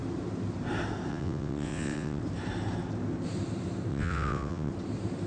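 A person breathing hard, a string of short heavy breaths, the loudest a little past the middle, over the low steady drone of a race car's engine.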